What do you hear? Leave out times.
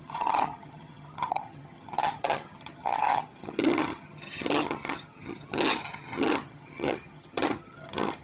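Close-miked biting and crunching of white slate pencils.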